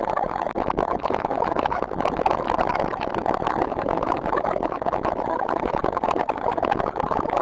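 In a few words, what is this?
noise music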